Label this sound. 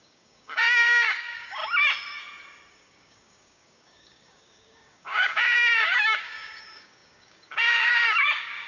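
macaw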